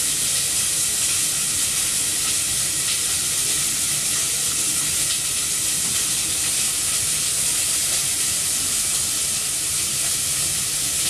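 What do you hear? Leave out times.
Steady, even high hiss with no distinct events, typical of a camera microphone's own noise.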